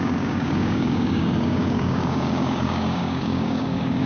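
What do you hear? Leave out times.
Engines of microstock racing karts running at race speed on the track, a steady, loud engine drone.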